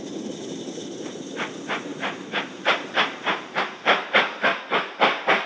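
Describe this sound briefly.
British Railways Standard Class 9F 2-10-0 steam locomotive working hard, its single-chimney exhaust beating in a steady, even rhythm that grows louder as it approaches. A steady hiss comes first.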